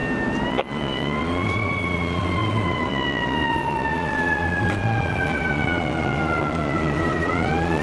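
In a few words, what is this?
siren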